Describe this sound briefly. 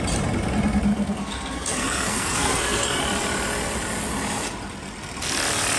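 Workshop machinery: an electric motor hums steadily.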